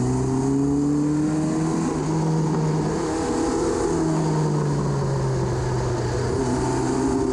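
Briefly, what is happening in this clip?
Motorcycle engine running under way, its pitch climbing as the rider accelerates and falling back as he shifts or eases off through the bends, several times over.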